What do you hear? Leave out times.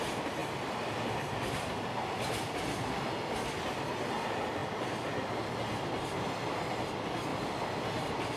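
Long electric freight train passing at speed.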